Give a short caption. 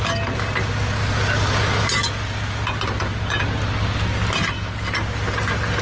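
Diesel truck engine idling steadily, with scattered metallic clicks and clanks from the flatbed's cargo straps and strap winches being undone.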